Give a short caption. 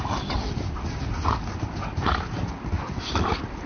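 Two dogs play-fighting in snow: short growls at irregular intervals, with scuffling and thuds of their bodies and paws in the snow.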